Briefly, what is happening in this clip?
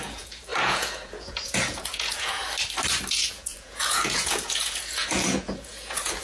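Two people eating noodles: slurping and chewing, with a fork and chopsticks tapping against plates, heard as a string of short, sudden sounds.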